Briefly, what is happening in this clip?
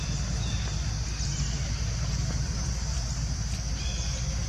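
Outdoor background: a steady high hiss like insects droning and a low rumble of wind or handling.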